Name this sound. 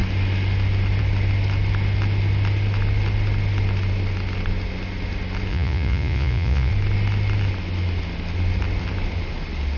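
car engine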